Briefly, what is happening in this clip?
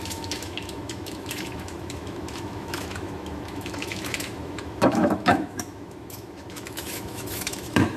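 Kitchen handling sounds: plastic sauce packets crinkling and being snipped open with scissors, and sauce squeezed into a pot. There are a few short sharp noises over a steady background hum.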